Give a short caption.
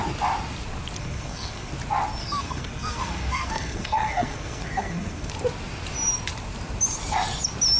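A litter of young hound puppies whimpering and giving short, high squeaks and yelps, scattered throughout.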